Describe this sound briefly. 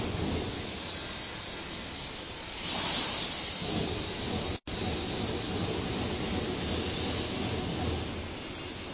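Steady hall ambience: an even rush of background noise with a low hum and a few swells.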